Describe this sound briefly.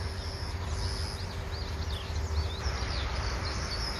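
Outdoor nature ambience: a steady low rumble with repeated short, high-pitched chirps of small animals.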